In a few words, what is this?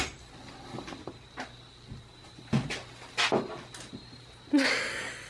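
saw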